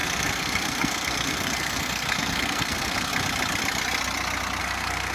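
Kia Bongo pickup engine idling steadily, with no valve tick, its valve clearance freshly set after a new head gasket and tune-up; smooth-running, like new.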